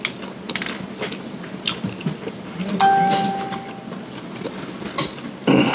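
Eating sounds: a metal fork clicking and scraping in a glass bowl of spaghetti, with one short clear ding about three seconds in and a louder rustling burst near the end.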